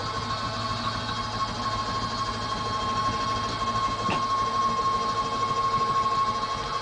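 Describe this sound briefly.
Electric slide-out motor of the trailer's kitchen slide running as the slide moves.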